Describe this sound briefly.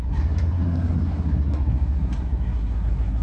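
Volkswagen Bus engine and road noise heard from inside the cabin while driving.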